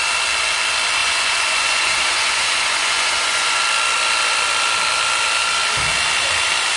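Electric hedge trimmer (110 V, 320 W, 35 cm blade) running steadily with no load, its motor and reciprocating blades giving an even buzz with a high, steady whine.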